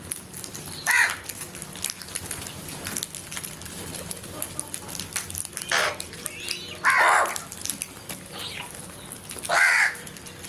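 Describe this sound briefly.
A flock of house crows cawing.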